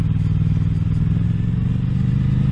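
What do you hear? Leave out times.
Yamaha MT-series motorcycle engine running under way.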